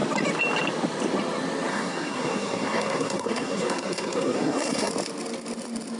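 Stick (arc) welding on a broken truck front axle beam: the electrode strikes an arc about four and a half seconds in and then crackles and sizzles steadily. Before that, a few short knocks and clatters.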